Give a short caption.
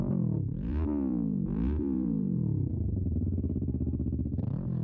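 Kawasaki Ninja 400's parallel-twin engine through an M4 full-system exhaust, revved in a quick series of throttle blips.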